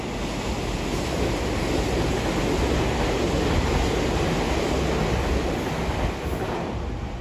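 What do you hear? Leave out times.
A train running past on a nearby track.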